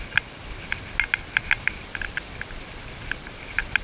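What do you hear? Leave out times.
Horse walking under a rider.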